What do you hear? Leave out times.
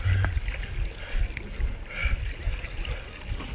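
Lake water sloshing and lapping close around a canoe sitting low in the water, with an uneven low rumble underneath.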